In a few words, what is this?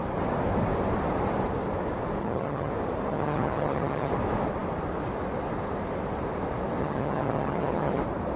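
waterfall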